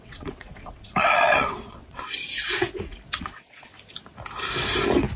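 A man eating soup and rice from a spoon: chewing and mouth noises in three or four short bursts, with a short low hum near the end.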